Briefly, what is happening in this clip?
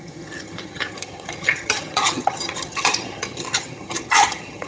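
Metal spoon and steel mixer-grinder jar clinking and scraping as thick ground roasted-coconut paste is scraped out into a pot of mutton curry: irregular sharp clinks, a few of them ringing briefly.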